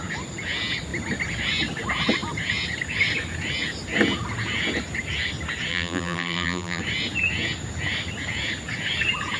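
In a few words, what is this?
heron chick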